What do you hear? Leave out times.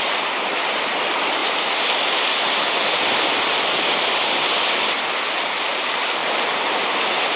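Small Baltic Sea waves breaking and washing up a sandy beach as a continuous rushing noise.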